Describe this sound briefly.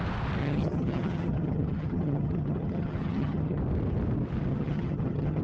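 Loud, steady wind rushing over the microphone of a TVS Ntorq 125 scooter running flat out at about 100 km/h.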